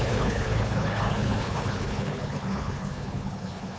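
Railway noise: a train's low, steady engine hum and running noise, fading slightly as the train draws away.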